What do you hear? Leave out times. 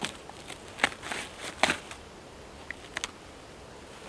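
Rotten birch log being pried apart.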